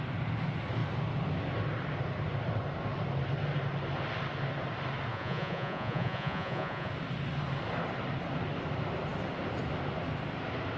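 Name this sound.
jet engine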